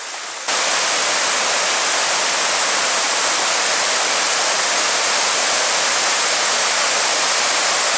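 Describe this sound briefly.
A shallow stream rippling over rocks.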